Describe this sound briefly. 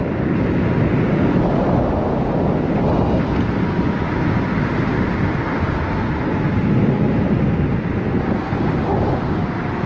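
Wind buffeting the microphone and road noise from a Kaabo Wolf King GT dual-motor electric scooter ridden fast, with a faint motor whine that drifts slightly in pitch.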